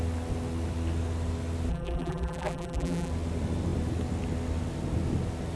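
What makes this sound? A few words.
airplane engine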